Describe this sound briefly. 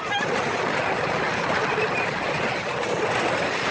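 Roller coaster ride heard from the front car: a loud, steady rush of wind over the phone's microphone mixed with the train running along the track.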